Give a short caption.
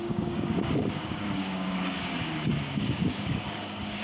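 Jet ski engine running out on the water, its drone shifting in pitch as it speeds and turns. Wind buffets the microphone with low thumps throughout.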